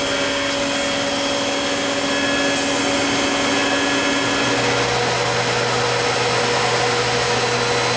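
CNC mill slotting a metal plate with a three-flute roughing end mill under flood coolant: steady spindle and cutting noise with a hiss and several steady tones. About halfway through, a lower hum comes in and the tones shift.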